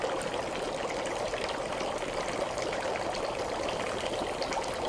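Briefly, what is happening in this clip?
Steady, gentle flowing water: a bath water ambience.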